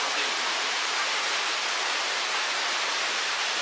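Steady, even rush of running water from the hot spring.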